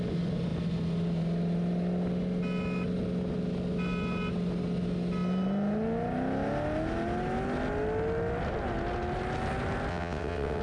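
Car engines cruising side by side at a steady pitch; about halfway through, three short beeps of a start countdown sound, and on the last one the engines go to full throttle, revving up with a steady climb in pitch and a short break in the climb about three seconds later. The loudest engine is the cammed 4.6-litre three-valve V8 of a 2007 Mustang GT.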